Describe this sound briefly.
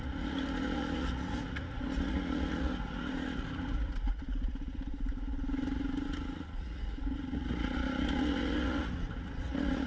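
Dirt bike engine running and revving up and down in pitch, with scattered clattering knocks.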